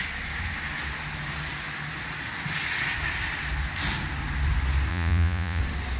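Lego 12V electric train running on plastic track: a steady low motor-and-wheel rumble with a hiss above it, a few brief swishes, and the loudest stretch about five seconds in.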